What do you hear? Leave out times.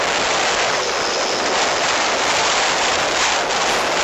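Suzuki Sepia ZZ 50 cc two-stroke scooter engine running loud and steady as its rear wheel spins in mud.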